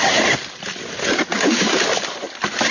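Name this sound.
ice auger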